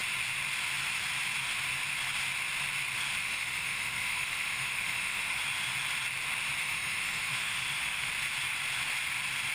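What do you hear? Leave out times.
Porsche 911 Carrera S flat-six at speed on track, heard under a steady rush of wind and road noise over an exterior-mounted camera.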